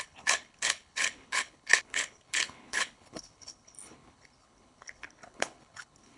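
Hand pepper mill grinding peppercorns, a crunchy ratcheting rasp about three strokes a second, about ten turns, stopping about two and a half seconds in. A few light clicks follow as the mill is handled.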